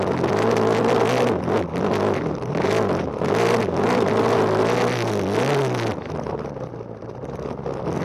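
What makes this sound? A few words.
dirt bike engine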